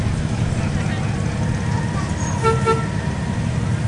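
A miniature train's horn sounds two short toots about two and a half seconds in, over a steady low rumble.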